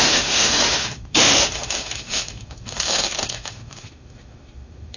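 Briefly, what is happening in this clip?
Paper sheets and a clear plastic bag wrapper rustling and crinkling as they are handled.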